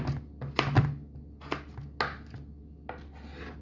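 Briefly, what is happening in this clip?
Kitchen knife chopping through raw pumpkin and knocking on a wooden cutting board, dicing it into small pieces. A few scattered chops come first.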